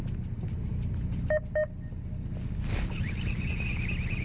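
Fishing boat's engine running at idle, a steady low rumble. Two short beeps come about one and a half seconds in, and from about three seconds a high, fast-fluttering whine joins it.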